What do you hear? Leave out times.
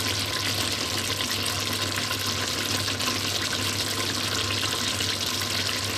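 Chicken mechado stew simmering in a stainless steel pot: a steady sizzle with fine crackling.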